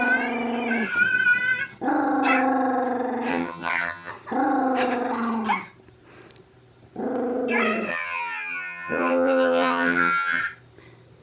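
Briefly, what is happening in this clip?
A poodle "talking".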